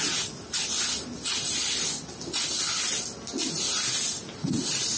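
Broom sweeping a rough concrete floor: a series of short, hissing bristle strokes, roughly one or two a second, with a soft thud near the end.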